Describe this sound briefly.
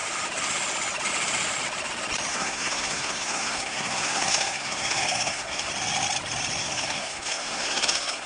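Hand-held turning tool cutting a large log spinning on a wood lathe: a steady hissing scrape as the edge peels off shavings, with rapid irregular ticking and a faint whine that comes and goes.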